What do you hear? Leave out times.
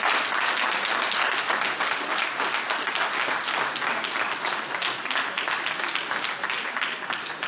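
Audience applauding.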